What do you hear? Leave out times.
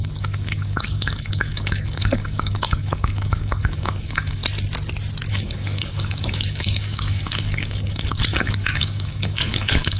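Hands rubbing and patting together right at a binaural microphone's ear shells, giving crisp crackling and rustling skin sounds in clusters, over a faint steady low hum.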